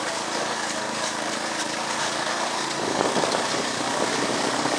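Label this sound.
motorcycle engine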